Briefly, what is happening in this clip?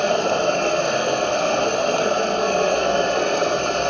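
A recording of an Avro Lancaster bomber's Rolls-Royce Merlin V12 engines running with the propellers turning, playing back from a video. After a few clicks.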